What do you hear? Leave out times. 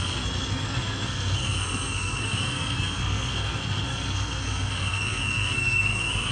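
Supercharged LS V8 in a Chevelle idling.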